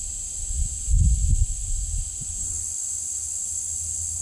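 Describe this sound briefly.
Steady high-pitched drone of summer insects.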